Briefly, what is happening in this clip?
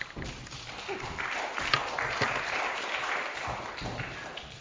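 Audience applauding.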